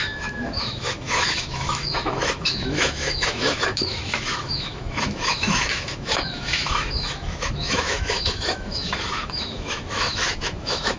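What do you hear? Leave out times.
A small knife scraping and shaving a wooden mandau (Dayak sword) replica in short, irregular strokes.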